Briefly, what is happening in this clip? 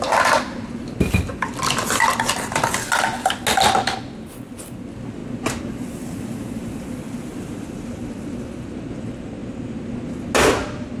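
Kitchenware clattering and clinking in short bouts, as utensils and a plastic measuring cup are handled on a countertop.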